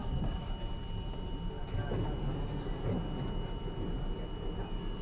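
Inside an R42 subway car: a steady low rumble with a few knocks, about a second apart near the start, and a faint steady high whine.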